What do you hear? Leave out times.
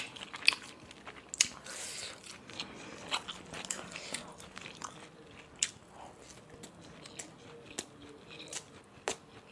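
Close-miked eating sounds of chicken biryani eaten by hand: chewing, with many short sharp mouth clicks scattered throughout.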